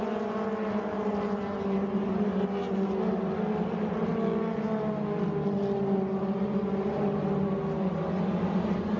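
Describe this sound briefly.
A pack of Thunder Car stock cars racing on a dirt oval, their engines running hard together in one steady, loud din, with pitches slowly rising and falling as the cars speed up and back off through the turns.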